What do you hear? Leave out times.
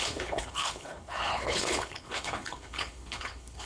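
Close-miked eating: wet chewing and sipping of dumpling rice-cake soup from a spoon, full of small clicks and smacks, with a few longer slurps.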